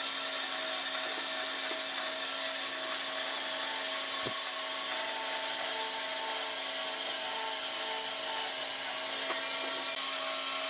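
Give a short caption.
Bandsaw running and ripping lengthwise through a thick block of dried tree-stump wood: a steady motor hum under a dense, even hiss of the blade cutting.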